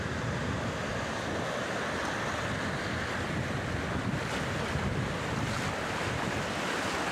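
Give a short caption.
Pacific Ocean surf breaking offshore and washing in over the shallows in a steady rush, with wind buffeting the microphone.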